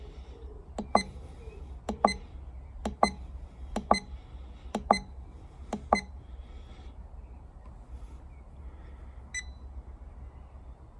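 Buttons on a myenergi Zappi EV charger's keypad being pressed, each press giving a short, sharp beep. Six quick double presses come about a second apart, then a single one near the end, over a low steady hum.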